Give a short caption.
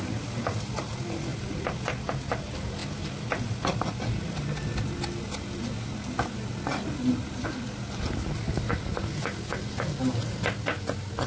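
Kitchen knife cutting tomatoes on a plastic cutting board.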